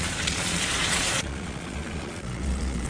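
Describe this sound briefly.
Chili sauce sizzling and simmering in a pan as ingredients are dropped in and stirred with a spatula, with scattered clicks and knocks of the utensil against the pan. The sound changes abruptly a few times.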